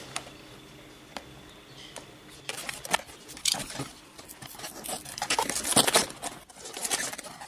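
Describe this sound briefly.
Cardboard packaging being opened and plastic parts bags tearing and crinkling in several long bouts.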